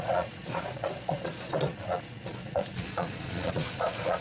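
Garlic-ginger paste sizzling as it fries in butter and oil, with a slotted wooden spatula scraping and stirring it around a metal pot in repeated short strokes over a steady hiss.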